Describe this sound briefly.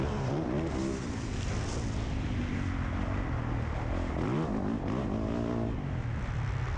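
2020 Yamaha YZ450F motocross bike's single-cylinder four-stroke engine, heard from on the bike while it is ridden hard around a dirt track. The engine revs up and drops back again and again, rising and falling through the gears and into corners.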